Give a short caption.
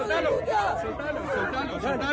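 Agitated crowd voices shouting and talking over one another at close range in a scuffle.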